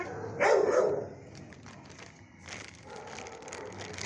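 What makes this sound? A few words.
dog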